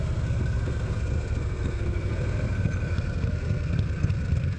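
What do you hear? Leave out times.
Harley-Davidson Shovelhead V-twin motorcycle engine running under way, recorded from the rider's seat.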